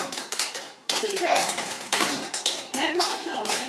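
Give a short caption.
Wooden drumsticks tapping in a fast, uneven run of sharp strikes on the tablets of folding chairs, played by a group together.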